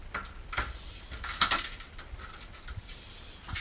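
Keys jingling and clicking against a door lock as a key is tried in it, a few separate sharp clicks with the loudest in the middle: the key is the wrong one and does not open the door.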